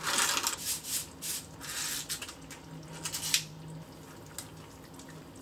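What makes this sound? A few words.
frying pan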